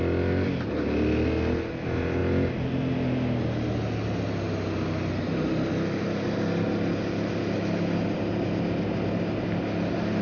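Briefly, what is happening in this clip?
2022 Yamaha MT-07's parallel-twin engine with a full exhaust, heard from the rider's seat.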